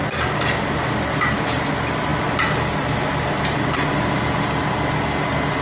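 Metal spatula clinking against an aluminium pot about seven times while stirring fish and carrots in sauce, the loudest clink about a third of a second in. Under it runs a steady hiss and hum.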